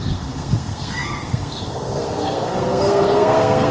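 A motor vehicle's engine hum rising in about halfway through and holding steady as it passes, over faint high chirps.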